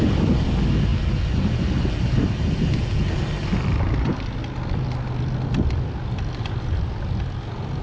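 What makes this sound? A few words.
road traffic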